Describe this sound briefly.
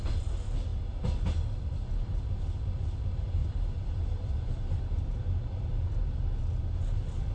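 Passenger train carriage running along the track, heard from inside: a steady low rumble from the wheels on the rails, with scattered sharp clicks and clacks.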